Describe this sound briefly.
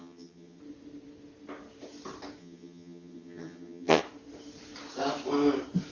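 A few sharp clicks and knocks.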